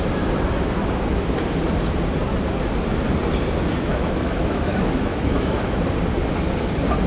berlin, alexanderplatz: kaufhaus - the city, the country & me: department store
escalator soundwalk
the city, the country & me: may 15, 2010
Berlin, Germany, 15 May 2010, ~15:00